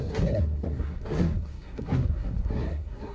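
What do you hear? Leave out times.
Wind rumbling on the microphone aboard an Optimist sailing dinghy under way, with water slapping against the hull and scattered sharp knocks from the boat.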